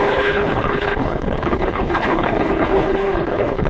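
Steady road and engine noise in a vehicle cab, with a horn blast lasting about a second at the start as a car cuts in close. A lower steady tone sounds again about two and a half seconds in.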